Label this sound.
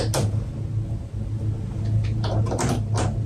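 cutting machine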